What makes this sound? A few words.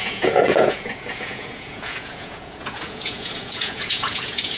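water tap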